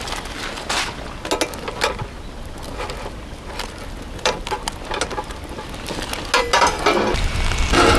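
Light taps and clicks of food being handled, with a sharp ringing clink of dishware about two thirds of the way in and more ringing clinks a second later. A low rumble comes in near the end.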